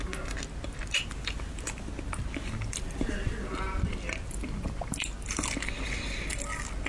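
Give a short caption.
A person eating durian.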